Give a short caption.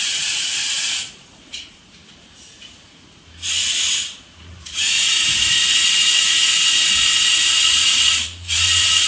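Electric motors and gear trains of a motorised LEGO Technic crane model whirring as the boom is luffed down. First comes a string of short start-stop runs.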